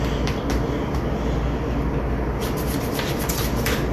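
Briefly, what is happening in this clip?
Sleeved trading cards being handled and laid down on playmats.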